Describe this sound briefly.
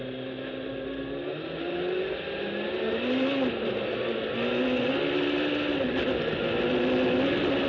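Sandrail's Suzuki Hayabusa inline-four motorcycle engine running under throttle on the dunes.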